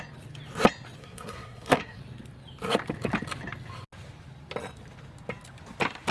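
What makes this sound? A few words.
cleaver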